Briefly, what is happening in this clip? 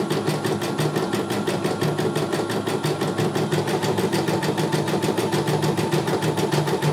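CNY E900 computerized embroidery machine stitching a design: a rapid, even run of needle strokes over a mechanical hum and whine.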